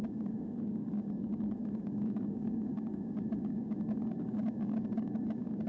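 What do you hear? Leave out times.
Airbus A320 cabin noise on final approach and landing.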